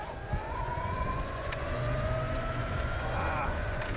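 Dualtron Storm electric scooter's dual hub motors whining under hard acceleration, the pitch rising steadily as speed climbs, over wind and road rumble.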